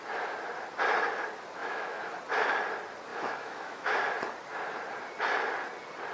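Heavy, quick breathing close to the microphone in an even rhythm, a strong breath about every second and a half with a softer one in between.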